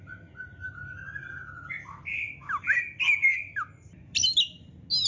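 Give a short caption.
Male oriental magpie-robin singing in four loud bouts of varied whistled phrases and rapid high trills.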